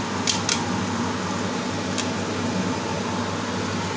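Plastic DVDs clicking against one another and the frying pan as a stack is set down in water, with four short, sharp clicks, the last about two seconds in, over a steady background hum.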